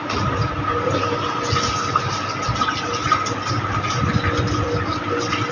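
Handheld shower sprayer running warm water over a wet cat's fur in a plastic tub, a steady spattering rinse. A faint steady hum runs underneath.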